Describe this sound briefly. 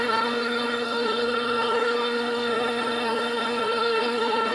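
Router in a horizontal router table switched on. Its motor spins up with a quick rising whine and settles into a steady high whine over a lower steady hum.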